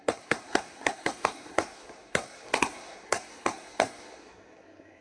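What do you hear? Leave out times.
Aerial fireworks bursting overhead in two long runs of rapid, sharp crackling bangs, with a few single reports between them.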